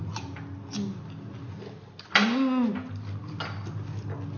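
A few light clicks and clinks of plates and tableware. About halfway through comes a loud, short vocal exclamation from a woman that rises then falls in pitch.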